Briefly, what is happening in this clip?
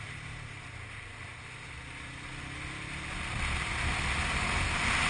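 Motorcycle engine running under way with wind rushing over the microphone.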